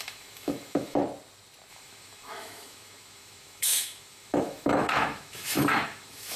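Straight metal snips cutting thin powder-coated aluminium sheet in a few short crunching snips. Then come a sharp snap and a run of louder knocks and clatters as the snips are set down on the wooden bench and the offcuts are brushed aside.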